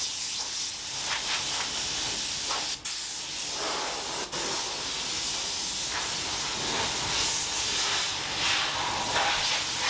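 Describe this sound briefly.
Compressed-air blow gun hissing steadily as it blows dust off a primed car hood during tack-cloth wiping before painting. The air cuts out for a moment a few times.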